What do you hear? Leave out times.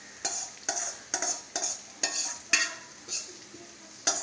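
A metal spoon repeatedly scraping and knocking against a steel bowl as spiced elephant foot yam pieces are tipped into hot oil, with the oil sizzling under them.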